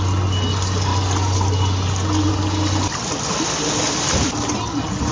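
Sea water sloshing against a fishing boat's hull, with wind on the microphone. A low steady hum stops about three seconds in.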